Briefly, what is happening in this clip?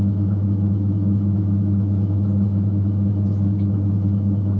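Electric potter's wheel running with a steady motor hum while wet hands shape a spinning clay vase.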